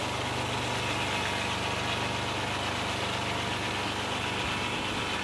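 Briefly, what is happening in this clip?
Frick circular sawmill blade cutting through a pine log, with the Detroit Diesel engine that drives it running under load.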